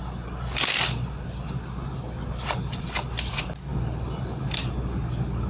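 A new deck of Bicycle playing cards being handled: a brief loud flurry of card noise about half a second in, then a series of short, sharp card snaps as cards are spread and laid down.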